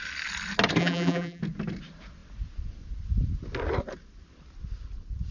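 Small die-cast toy car pushed along a weathered wooden rail, its wheels and body scraping, with a quick run of clicks and knocks about half a second in and another scrape a few seconds later.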